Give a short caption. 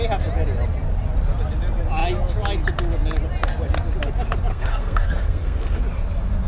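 Chatter of many people talking at once, scattered voices and snatches of speech, over a steady low rumble.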